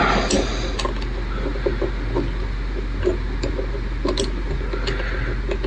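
A few faint, scattered clicks from a disc detainer pick turning the discs inside an Anchor Lås disc detainer padlock core.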